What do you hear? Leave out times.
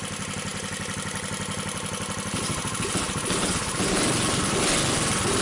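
460cc 25 hp air-cooled kart engine on its first run, idling steadily.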